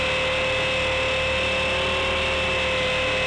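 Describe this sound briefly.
Blade 400 electric RC helicopter's motor, gears and rotor heard from a camera mounted on the helicopter: a loud, steady whine that holds one pitch, over a rushing noise.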